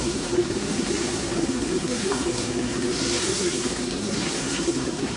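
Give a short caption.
Steady roar of a commercial kitchen's gas wok range and exhaust hood running, with a constant low hum. A few light clicks sound from the cook working at the range.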